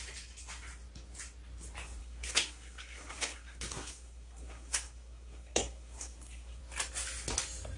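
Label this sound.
dog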